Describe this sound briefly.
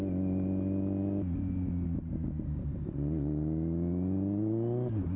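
Kawasaki Z900's inline-four through a LeoVince LV10 exhaust, heard from onboard, accelerating through the gears: the engine note climbs with each pull and drops back sharply at each upshift, several times over.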